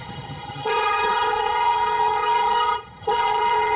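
Car horn honking: one steady blast of about two seconds, then after a brief break a second long blast that is still sounding at the end.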